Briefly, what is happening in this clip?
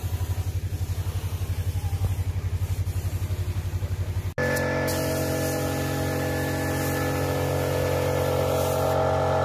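A workshop air compressor for spray finishing, running with a steady hum.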